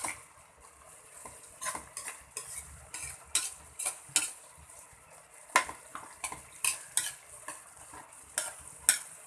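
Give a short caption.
Metal spatula scraping and clinking against a wok while stirring thick shredded jackfruit and anchovies in coconut milk.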